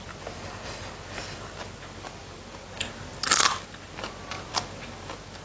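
One crisp, crunchy bite into a raw vegetable dipped in sambal about three seconds in, followed by a few small chewing clicks.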